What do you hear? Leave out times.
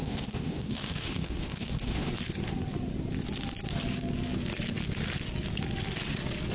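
Plastic bag crinkling and rustling as it is opened and powdered fish bait is poured from it into a plastic bowl.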